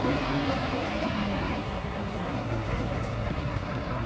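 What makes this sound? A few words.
bus engine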